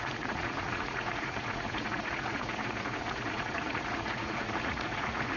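A pan of Korean soft tofu stew (sundubu-jjigae) boiling hard. It makes a steady bubbling with many small, quick pops.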